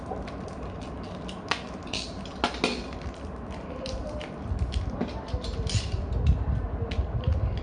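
Plastic packaging and small plastic Beyblade parts being handled by hand: scattered crinkles and clicks, with low bumps from about halfway through.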